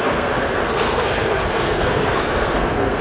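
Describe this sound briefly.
Sea water splashing and sloshing against the hull as a large roosterfish is held alongside the boat to revive it before release, with wind rumbling on the microphone.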